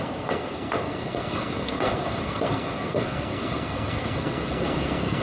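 Cleaver chopping roast beef on a wooden chopping block: seven sharp strikes about half a second apart, stopping a little past two and a half seconds in, over steady street traffic noise.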